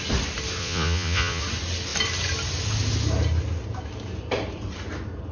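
Slotted plastic spoon scooping through a steel pot of hot, simmering water, with a few light clicks of the spoon against the pot over a steady hiss from the water. The hiss fades about three seconds in.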